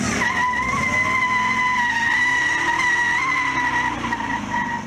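Ford SVT Lightning pickup doing a burnout: its rear tyres squeal in one long, steady tone while the supercharged 5.4-litre V8 revs beneath. The squeal fades out near the end.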